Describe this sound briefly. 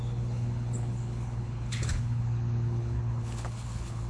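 A steady low hum with several steady tones.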